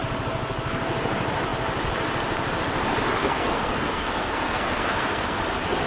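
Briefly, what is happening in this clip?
Small waves washing onto a pebble shore, with wind rushing over the microphone.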